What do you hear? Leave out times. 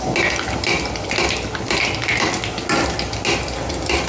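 Metal skimmer tapping and scraping against a stainless steel saucepan as hot oil is splashed over a pastel deep-frying, with a faint sizzle of the oil underneath.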